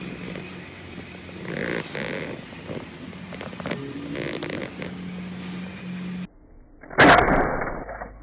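Flexible, rubbery 3D-printed toy being squashed and handled: a string of low buzzing squeaks. Then, about seven seconds in, a single loud thump that fades away.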